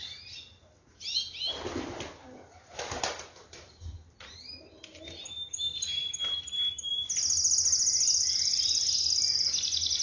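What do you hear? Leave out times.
Domestic canary singing: scattered chirps and short phrases.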